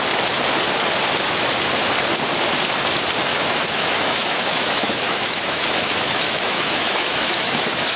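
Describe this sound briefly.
Hailstorm: hailstones pelting down heavily on the ground in a dense, steady hiss.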